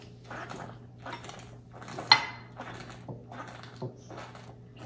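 Beer being chugged from a glass bottle: a steady run of gulps and glugs, about two a second, with one sharp clink a little over two seconds in.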